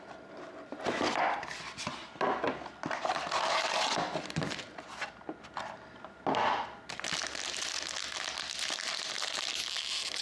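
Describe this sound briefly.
Plastic wrapping on a sealed trading-card box and the card pack inside crinkling and tearing as it is pulled open by hand, in irregular bursts with a couple of brief lulls.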